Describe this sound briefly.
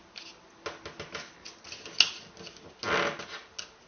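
A sheet of origami paper being folded by hand: crisp paper rustles and many light ticks as it is handled, with a few longer sliding rustles as the creases are pressed flat against the table.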